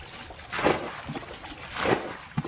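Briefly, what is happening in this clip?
A bucket bailing muddy water out of a shallow ditch.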